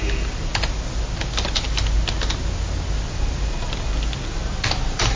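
Typing on a computer keyboard: scattered, faint key clicks, with two sharper clicks about four and a half seconds in.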